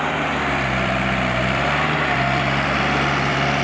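Ford 5000 Super tractor's four-cylinder engine running steadily as the tractor pulls a trailer past. Its engine speed steps up slightly about two seconds in.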